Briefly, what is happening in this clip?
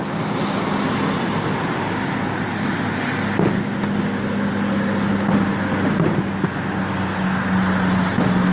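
Aerial firework shells bursting in the distance.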